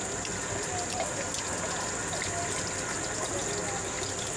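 Steady outdoor forest ambience: an even hiss with a constant high-pitched whine over it, and a few faint short chirps and ticks.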